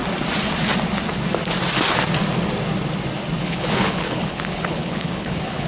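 Undergrowth leaves rustling in several short bursts, loudest about one and a half seconds in, with a few sharp clicks, as someone moves among bramble plants. A low steady hum runs underneath.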